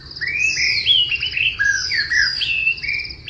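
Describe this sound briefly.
A bird singing.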